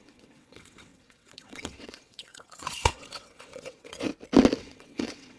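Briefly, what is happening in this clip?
Ice being bitten and chewed.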